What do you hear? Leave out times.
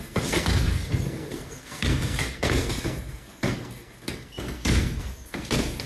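Gloved punches and kicks landing on a hanging heavy bag: repeated heavy thuds in quick flurries, with short pauses between them.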